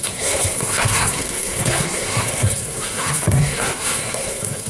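Hands kneading oat-flour dough in a plastic bowl: soft squishing with several dull thumps as the dough is pressed against the bowl, the loudest about three and a half seconds in.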